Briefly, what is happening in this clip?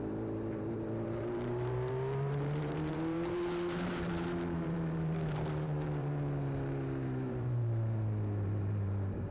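Vehicle engine heard from on board, revving up and easing off again and again over the stretch, several rises and falls in pitch, as it accelerates and slows along a winding road. A rushing noise swells each time the revs climb.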